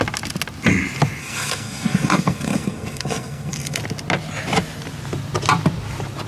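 Irregular clicks, knocks and rustles of handling at a car door: a prying tool worked under the door panel, and the camera being moved by hand. They come over a faint steady low hum.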